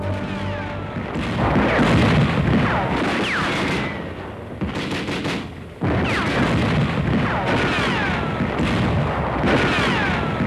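Battle sounds: dense gunfire and explosions, with high whistles falling in pitch several times. The noise sags and then cuts back in abruptly about five and a half seconds in.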